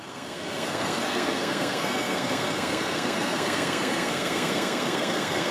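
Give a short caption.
Gas torch lit with a sharp click.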